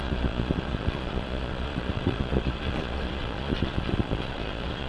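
Passenger coaches of a train hauled by a ChS7 electric locomotive rolling past: a steady rumble with many short, irregular knocks of wheels on the rails.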